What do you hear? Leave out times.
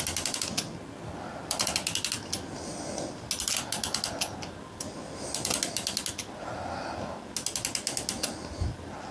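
Mainspring of an antique Ansonia eight-day clock movement being wound with a key.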